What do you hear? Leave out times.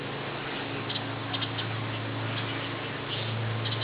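Steady hiss of light rain over the lake, with a steady low hum underneath.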